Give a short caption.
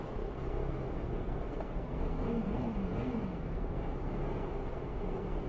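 TVS Apache RR 310 single-cylinder motorcycle riding at a steady cruising speed, its engine note mixed with heavy wind rush on the riding microphone.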